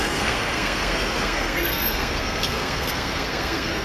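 Steady city street traffic noise: a constant low rumble and hiss of passing road vehicles.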